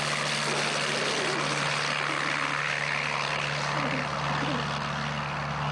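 Piper Cherokee single-engine light aircraft at full power on its takeoff run, a steady engine-and-propeller drone that eases a little as the plane draws away.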